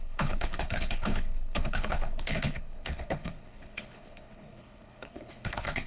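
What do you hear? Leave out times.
Typing on a computer keyboard.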